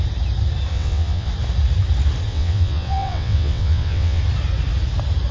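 Outdoor ambience: a steady low rumble with an even hiss, and one short chirp a little over two and a half seconds in.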